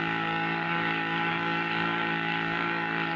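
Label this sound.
brushcutter engine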